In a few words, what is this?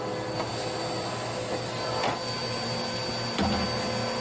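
shop vacuum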